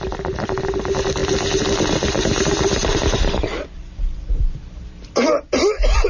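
Bong rip: water bubbling rapidly through a bong for about four seconds, followed near the end by coughing.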